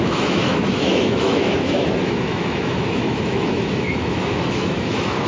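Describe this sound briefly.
Freight train of Shimmns sliding-hood coil wagons rolling past at steady speed.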